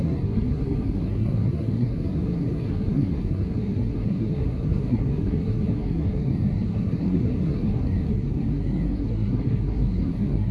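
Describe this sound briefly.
Steady cabin roar of an Airbus A320-200 on descent, heard from a window seat by the wing: engine and airflow noise.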